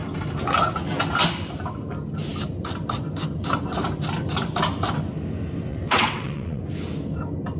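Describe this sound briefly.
Steel clanking as a twisting wrench is set on a red-hot square bar held in a bench vise and turned.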